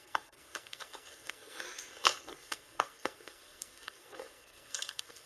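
Plastic toy packaging being worked open by hand: scattered crinkles and sharp clicks, the loudest a little over two seconds in.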